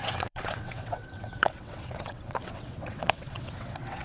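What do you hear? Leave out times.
Hands mixing chunks of cow heart with marinade in a plastic basin.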